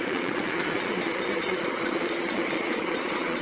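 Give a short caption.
Mechanical level-crossing bells ringing with fast, even strokes as a train hauled by DG and DI class diesel-electric locomotives approaches.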